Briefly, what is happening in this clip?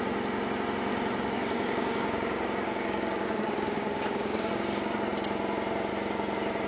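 Forklift engine running steadily as it eases a crated engine onto a pickup's bed.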